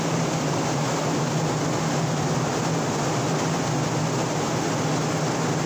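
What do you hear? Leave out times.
Steady machinery noise from a livestock ship: an even rushing sound with a constant low hum underneath, unchanging throughout.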